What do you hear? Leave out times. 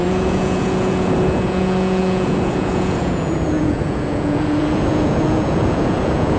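E-flite Sukhoi RC aerobatic plane's electric motor and propeller running in flight, a steady hum over rushing air.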